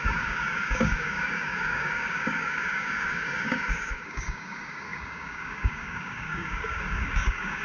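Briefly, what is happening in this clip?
Underwater sound picked up by a diver's camera in its housing: a steady hiss with a few short knocks.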